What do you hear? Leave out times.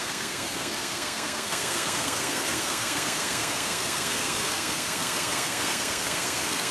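A small forest stream rushing over rocks in a low cascade: a loud, steady rush of water.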